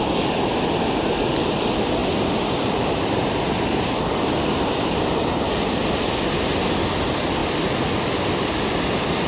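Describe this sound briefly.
Water pouring over a low concrete spillway dam and churning into the river below, a steady, unbroken rushing.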